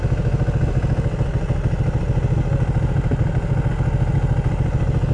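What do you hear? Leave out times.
Ducati 1299 Panigale's Superquadro V-twin idling steadily while the bike waits at a stop.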